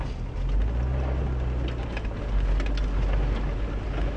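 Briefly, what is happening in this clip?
Car engine and drivetrain with a low, steady drone and road rumble, heard inside the cabin while the car crawls over a rough, rutted dirt track. Scattered small knocks and rattles come from the car as it goes over the bumps.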